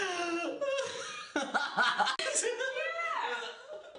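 Several people laughing at once, with voiced, pitched laughter running through most of the stretch.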